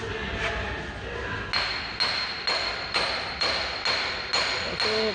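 Short sledge hammer striking the end of a Honda Pilot's front CV axle: a run of nine steady metal-on-metal blows with a ringing tone, about two a second, starting a little under two seconds in. The blows drive the tight-fitting axle into place.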